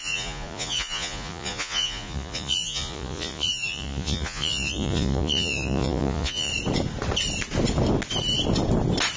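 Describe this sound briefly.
Diamond Fireworks Crossfire 200-shot repeater firing.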